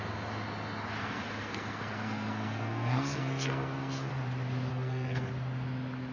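An engine running steadily with a droning hum, its pitch stepping up a little about three seconds in.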